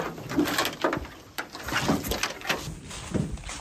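Footsteps in boots crunching through dry fallen leaves at a walking pace, about two to three steps a second.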